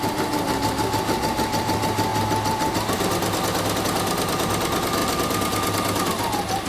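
YOKO computerized embroidery machine stitching a design: a fast, even run of needle strokes over a steady motor whine that steps up in pitch about three seconds in and drops back near the end. It is a test run after the hook and bobbin case were repaired, and it runs smoothly.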